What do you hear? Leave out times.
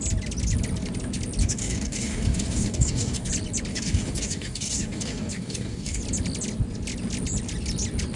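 A crowd of hummingbirds at feeders: a steady chatter of many short, high, squeaky chirps and chips overlapping one another, over a low rumble.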